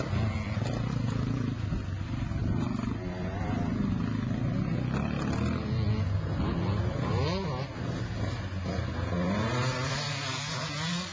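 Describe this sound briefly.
Off-road motorcycle engines revving, the pitch rising and falling again and again.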